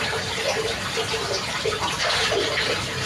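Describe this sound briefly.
Steady rushing of water in the background, even throughout.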